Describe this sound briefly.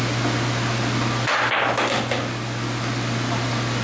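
Pool balls clicking as a shot is played.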